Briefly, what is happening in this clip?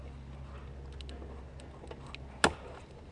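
Plastic wiring-harness connectors being worked loose from engine sensors by hand, giving a few short sharp clicks and knocks.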